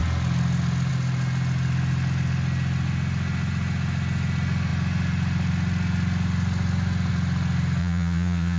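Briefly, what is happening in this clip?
BMW S54 3.2-litre inline-six, swapped into an E30, starting for the first time.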